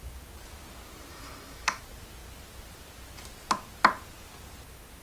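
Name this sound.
screwdriver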